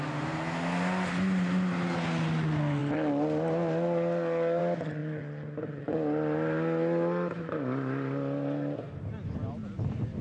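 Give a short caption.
Rally car engines revving hard, the pitch climbing and dropping again with each gear change as the cars accelerate and brake past, in several passes cut together.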